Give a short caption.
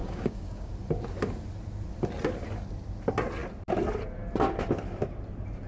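A long wooden paddle knocking and scraping against the side of a large metal cooking pot as a batch of spiced grains is stirred.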